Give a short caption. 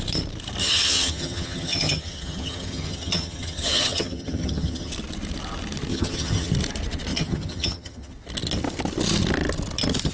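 Two Beyblade Metal Fight tops, Thermal Pisces and Storm Aquario, spinning and clashing: an irregular run of sharp metal clicks and clinks as they collide, with several louder hits.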